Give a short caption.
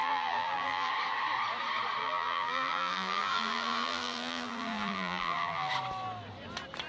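Mitsubishi Lancer Evolution's turbocharged four-cylinder engine revving up and down over and over as the car's tyres squeal on concrete through tight slalom turns. The squeal runs almost continuously, breaking off briefly a few times between turns.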